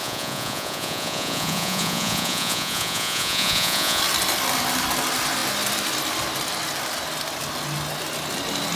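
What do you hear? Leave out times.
Lionel 726 Berkshire O-gauge steam locomotive and freight cars running on three-rail tubular track: a steady whir of the electric motor and gearing with the clatter of wheels on the rails.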